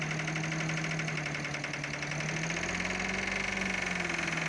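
Diesel engine of a dump truck running while its tipper bed is raised to unload sand, with a steady hum and a fast clatter. The engine pitch rises slightly about three seconds in, then settles back.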